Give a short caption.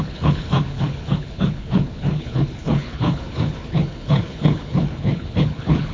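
Steam locomotive working with a rapid exhaust chuff and hissing steam.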